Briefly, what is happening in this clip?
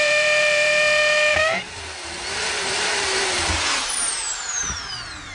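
Electric Bosch drill with a masonry bit boring through a pebble clamped in a vice.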